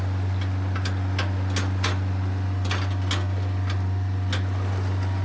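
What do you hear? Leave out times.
Komatsu PC50MR mini excavator's diesel engine running steadily, with irregular sharp metallic clanks and knocks as the machine swings and its boom and bucket move.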